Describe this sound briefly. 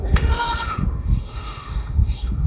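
Goats bleating.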